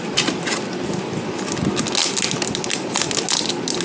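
Trading-card booster pack's foil wrapper crinkling and crackling as it is handled and torn open: scattered sharp crinkles, denser and louder from about halfway.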